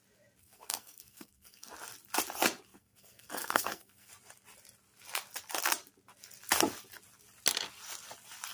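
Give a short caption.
Plastic bubble wrap rustling and crinkling as it is handled and pulled open by hand, in irregular bursts with short sharp crackles.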